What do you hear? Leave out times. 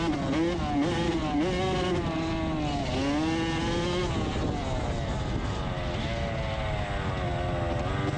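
Dirt bike engine revving hard, its pitch climbing and dropping again and again as the bike accelerates and eases off.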